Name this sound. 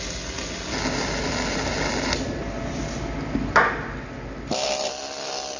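needle scaler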